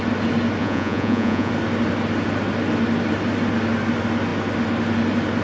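Gas stove heater burning steadily: an even rushing hiss with a low hum underneath.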